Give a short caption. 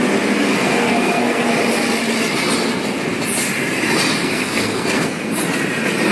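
Diesel-hauled container freight train passing close by.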